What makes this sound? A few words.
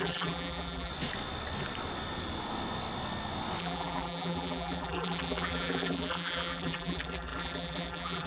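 ambience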